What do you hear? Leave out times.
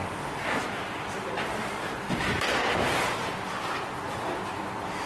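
Sharp slaps and thuds from two fighters sparring with training knives.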